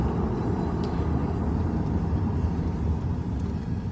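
Steady low road and engine noise of a moving car, heard from inside the cabin.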